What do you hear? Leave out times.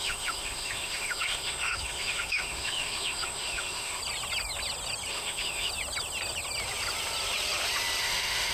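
Cordless drill driving a fastener into a plywood panel.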